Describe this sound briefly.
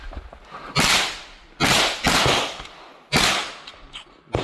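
9mm blowback pistol-caliber carbine firing rapid shots, about eighteen in all, in quick pairs and strings of up to six.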